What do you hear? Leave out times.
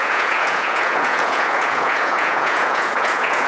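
Audience applauding.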